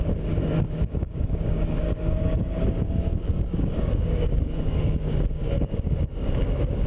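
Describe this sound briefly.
Touring motorcycle's engine running at a steady cruise with rushing, buffeting wind noise on the microphone.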